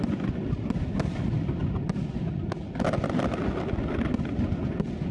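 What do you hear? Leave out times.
Large aerial fireworks display: a rapid, unbroken string of shell bursts and crackles.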